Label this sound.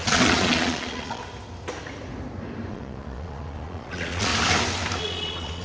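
vomiting water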